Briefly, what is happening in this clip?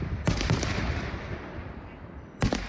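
Fireworks display going off.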